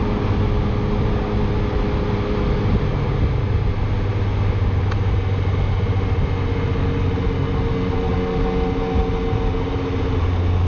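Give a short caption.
Motorcycle engine running under way with wind noise over the rider. The engine note holds steady.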